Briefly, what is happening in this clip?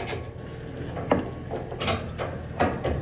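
Steel load chains clanking and rattling against pallets and a wooden trailer deck as lever load binders are released and the chains are pulled off, in irregular separate clanks.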